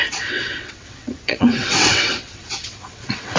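Soft handling sounds of a card of embroidery floss skeins being moved and held up: a brief swish at the start, a few faint light ticks and a soft breath-like rustle. A short voiced phrase comes near the end.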